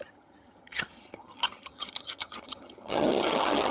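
Eating sounds: a sharp crunch about a second in and a few faint mouth clicks, then, near the end, a loud slurp of a mouthful of luosifen rice noodles lasting about a second.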